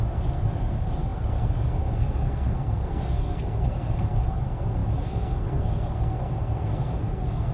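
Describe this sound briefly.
Steady engine and road rumble of a vehicle being driven, heard from inside the cabin.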